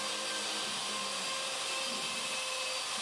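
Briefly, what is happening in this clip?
Craftsman 12A 2 hp router on a CNC Mogul machine running steadily while its bit cuts grooves in a cedar fence picket. It makes a constant high whine and hiss, with lower tones that keep shifting as the machine moves along the cut.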